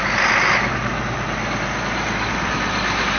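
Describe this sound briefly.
John Deere 9530 4WD tractor's 13.5-litre six-cylinder turbo diesel running with a steady low rumble.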